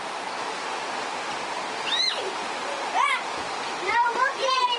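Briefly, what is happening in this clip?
Steady rushing of running water throughout.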